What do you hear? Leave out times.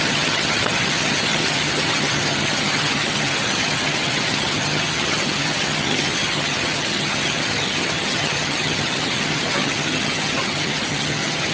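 Steady, even outdoor hiss without any clear pitch.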